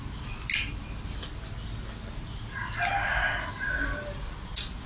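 A rooster crowing once, faintly, about three seconds in, the call lasting under two seconds. Two sharp clicks of eating at the table, one near the start and a louder one near the end.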